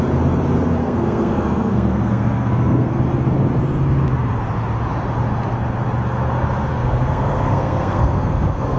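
A steady rushing noise with a low, steady mechanical hum underneath.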